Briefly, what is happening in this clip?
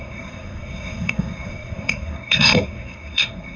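Knife cutting a baumkuchen on a porcelain plate: scattered clicks and clinks of the blade against the plate.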